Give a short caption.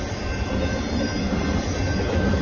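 Freight train rolling past close by.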